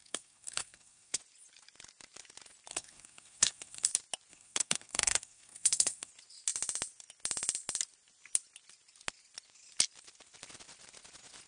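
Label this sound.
broom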